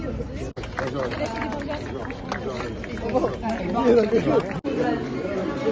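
Several people talking at once in overlapping, indistinct chatter, broken by two very brief dropouts in the sound, about a second in and near the five-second mark.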